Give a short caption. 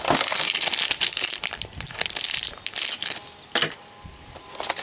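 Cardboard box and plastic packaging being opened and handled: rustling, crinkling and scraping, with many small clicks.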